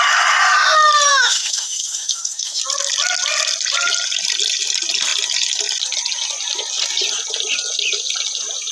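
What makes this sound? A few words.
rooster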